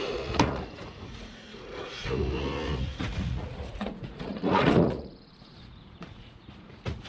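Extrication work on a car: a tool motor's steady hum winds down at the start, then come knocks and scraping of metal, with a loud crunch about four and a half seconds in.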